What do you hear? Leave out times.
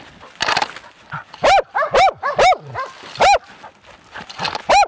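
A dog barking loudly and repeatedly, close to the microphone, as it bays in a bear-baying trial.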